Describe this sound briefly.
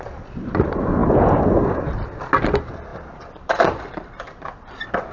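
Stunt scooter wheels rolling over a concrete skatepark surface with a rushing sound.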